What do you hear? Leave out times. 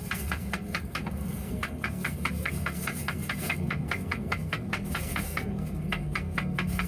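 Large kitchen knife rapidly chopping spring onions on a cutting board.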